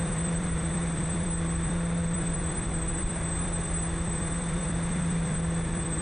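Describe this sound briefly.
RC model airplane's motor running steadily, heard from a camera mounted on the plane, over rushing air.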